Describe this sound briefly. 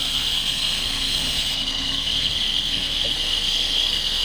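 A large band saw running steadily while its blade rips lengthwise through a log. It makes a continuous high hiss over a lower rushing noise, at an even level with no pauses.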